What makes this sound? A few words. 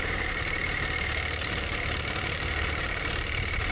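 tractor engine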